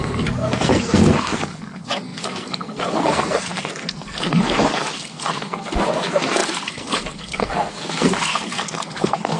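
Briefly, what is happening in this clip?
Kayak paddle strokes: the double-bladed paddle's blades dipping into the water and splashing.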